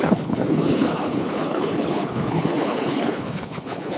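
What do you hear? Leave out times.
Wind rushing over the microphone while a snowboard slides and scrapes over groomed snow at speed, the rush swelling and fading in long waves.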